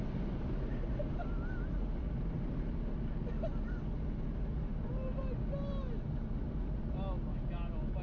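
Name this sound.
car engine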